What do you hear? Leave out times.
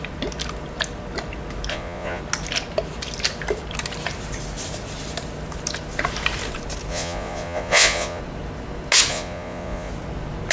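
Close-miked spray bottle of liquid being handled: a steady run of small crackles, taps and wet squishes.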